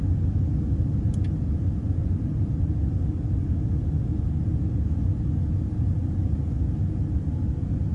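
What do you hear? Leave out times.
Boeing 787-10 cabin noise in the climb just after takeoff.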